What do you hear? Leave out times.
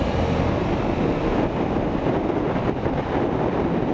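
Heavy wind noise on the microphone of a camera riding on a Yamaha motorcycle at about 40–50 mph, with the bike's engine running steadily underneath.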